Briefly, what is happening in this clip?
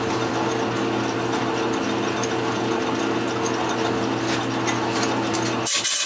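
Metal lathe running while single-point threading, a steady machine hum with several steady gear tones.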